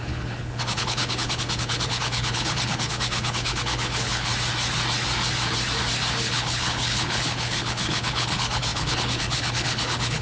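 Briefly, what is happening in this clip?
An inked craft sponge rubbed quickly back and forth over masking tape laid on cardstock: a fast, scratchy rubbing, broken by three short pauses.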